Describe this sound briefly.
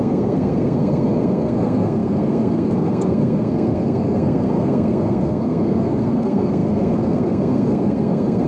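Steady cabin noise of an Airbus A350-900 airliner in flight, its engines and rushing air heard from inside the cabin, during the descent toward landing.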